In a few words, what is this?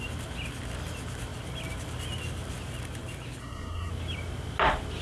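knock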